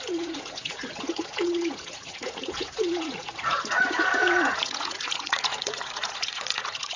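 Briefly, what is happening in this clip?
Water running steadily from a bamboo pipe spout into a metal basin.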